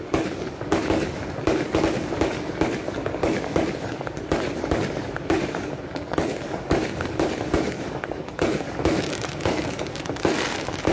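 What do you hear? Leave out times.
Fireworks exploding overhead.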